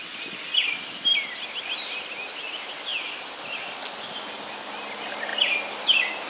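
A songbird singing in quick, repeated high chirps. About halfway through, a low steady buzz comes in beneath it, bees working the flowering holly.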